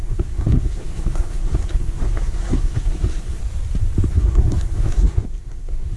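Footsteps and hands of a climber on rock, an irregular run of knocks and scuffs, pausing briefly about five seconds in, over a steady low rumble.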